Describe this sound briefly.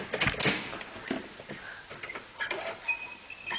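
Scattered light clicks and knocks at an uneven pace.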